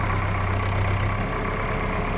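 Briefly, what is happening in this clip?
Farm tractor's diesel engine running steadily close by as it works a field with a mounted plough.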